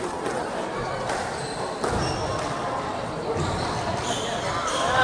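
Squash ball struck by rackets and knocking off the court walls and floor during a rally, sharp knocks every second or so, echoing in the hall.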